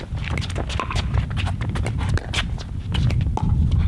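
Pickleball paddles striking a hollow plastic ball in a quick exchange at the net, a sharp pop about every second and a quarter, over a steady low rumble.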